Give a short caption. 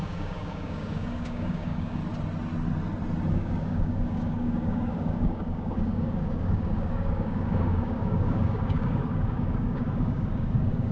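Steady low rumble of motor traffic and road noise.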